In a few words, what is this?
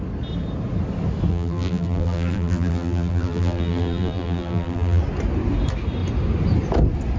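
car door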